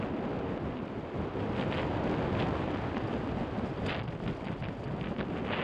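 Wind buffeting the microphone of a camera on a mountain bike descending a dirt singletrack, over the steady rush of tyres on the trail. From about three and a half seconds in comes a quick run of short rattles and knocks as the bike goes over bumps.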